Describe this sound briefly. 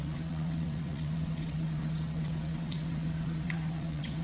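A steady low hum, with faint scattered clicks and rustles from a baby macaque handling a leaf wrapper and eating a soft rice cake.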